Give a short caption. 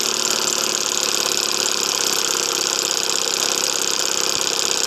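Johnson 15 hp two-stroke outboard motor running steadily.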